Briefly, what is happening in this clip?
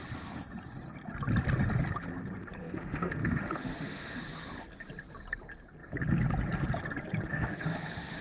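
Scuba diver breathing through a regulator underwater: a hissing inhale through the demand valve.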